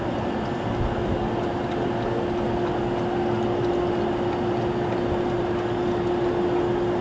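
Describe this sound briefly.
Steady hiss with a constant low hum, and faint scattered clicks from a puppy feeding at a stainless steel bowl.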